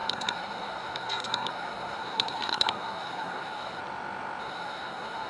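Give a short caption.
Steady mechanical hum.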